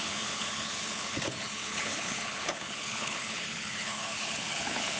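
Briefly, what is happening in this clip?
Radio-controlled monster trucks racing on concrete: electric motors and gears whining, rising and falling with the throttle. There are a few sharp knocks as the trucks hit and come off the ramps.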